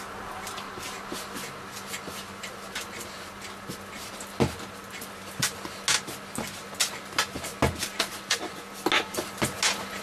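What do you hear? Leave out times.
Butter cookie dough kneaded by hand on a kitchen countertop.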